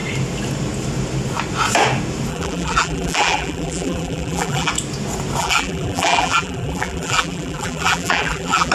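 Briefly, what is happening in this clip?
Kitchen knife slicing pickled gherkins on a plastic cutting board.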